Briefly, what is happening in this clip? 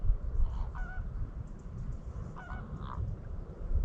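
Honking calls of large wading birds: four separate calls with a wavering pitch, the last two close together, over a low rumble.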